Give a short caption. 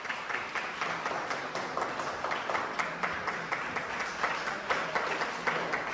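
Audience applauding, many people clapping steadily at once.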